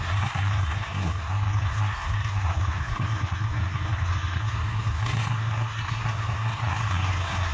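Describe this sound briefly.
Diesel tractor engine running as it hauls a loaded trolley, its low steady hum growing louder as the tractor comes closer.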